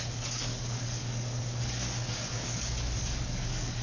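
Electric garage door opener running as the sectional garage door rises: a steady mechanical drone with a few faint clicks.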